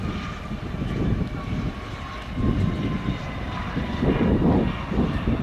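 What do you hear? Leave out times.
Raytheon Hawker 400XP business jet's twin turbofans (Pratt & Whitney JT15D) running at power as the jet rolls down the runway, most likely its takeoff roll: a whine sliding slowly down in pitch over a heavy, uneven rumble.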